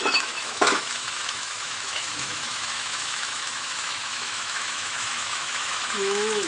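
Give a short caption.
Chicken pieces, potatoes and vegetables sizzling steadily in chili paste in a frying pan, stirred with a wooden spatula.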